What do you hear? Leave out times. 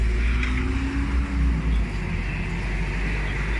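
Road traffic noise from a busy city street.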